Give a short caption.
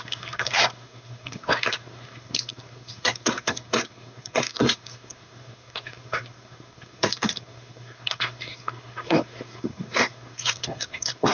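Irregular light taps, clicks and scratches of hands at work with craft supplies: a makeup sponge dabbing paint onto a palette and through a plastic stencil on an art journal page.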